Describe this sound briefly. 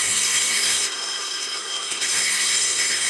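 Ryobi angle grinder spinning up with a quickly rising whine.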